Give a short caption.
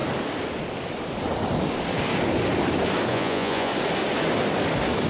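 Ocean surf: a steady wash of waves that swells and eases slowly.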